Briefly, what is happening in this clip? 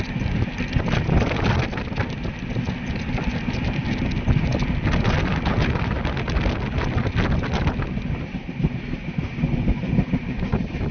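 Passenger train coach running at speed: wheels clattering over the rails with many short clicks and a faint steady high tone, and wind buffeting the microphone at the open doorway.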